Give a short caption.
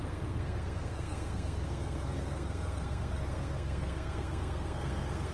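Piston engine and propeller of a small single-engine light aircraft running steadily as it taxis, a loud, low, even drone.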